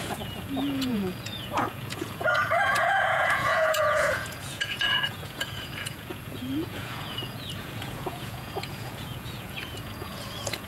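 A rooster crows once, a long call starting about two and a half seconds in, with a few shorter, softer chicken calls around it.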